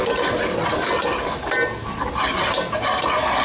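A metal ladle scrapes and clinks irregularly against a metal pot while stirring garlic, ginger and chilli paste frying in oil, with the oil sizzling underneath. The paste is being roasted to cook off the raw taste of the garlic.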